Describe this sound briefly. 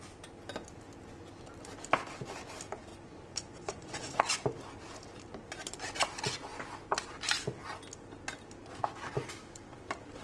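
Large kitchen knife chopping and sawing through crispy grilled pork rashers on a wooden chopping board: irregular knocks of the blade on the board, with short rasping cuts and bursts of quick chops.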